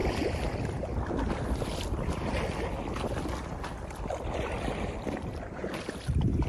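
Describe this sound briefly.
Wind rumbling on the microphone over choppy water lapping at an inflatable kayak.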